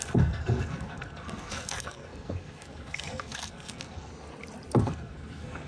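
Kayak paddle strokes: sharp splashes or knocks of the double-bladed paddles less than half a second in, then twice more near the end, over a steady soft wash of water and wind.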